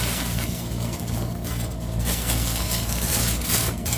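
Steady low hum in a small room, with faint crinkling of a clear plastic bag as pom-pom balls are shaken out of it into a glass bowl.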